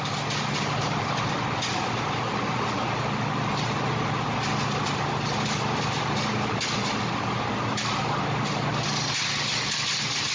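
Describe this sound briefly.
Manual chain hoist clicking and rattling in bursts as it is hauled to lift a heavy centrifugal exhaust blower, over a steady low machine hum.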